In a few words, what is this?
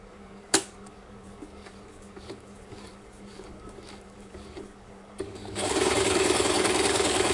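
sewing machine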